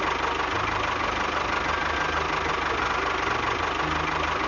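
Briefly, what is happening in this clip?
Tractor engine running steadily with a knocking chug.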